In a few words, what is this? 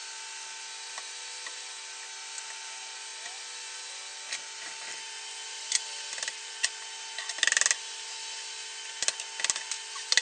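hammer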